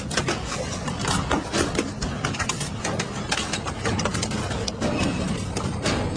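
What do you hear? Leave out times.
Double-shaft industrial shredder running, its hooked cutter teeth crunching and tearing through sheet metal and a plastic kick scooter. Frequent sharp cracks and snaps sound over a low, steady machine drone.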